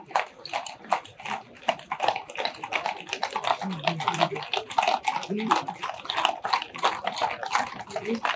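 Hooves of a mounted cavalry detachment clopping on a paved road: a dense, irregular clatter of many hoofbeats from a column of horses passing close by.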